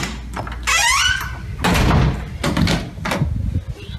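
An interior door squeaks on its hinges about a second in. A loud thunk follows near two seconds, then a few lighter knocks as the door and its knob are handled.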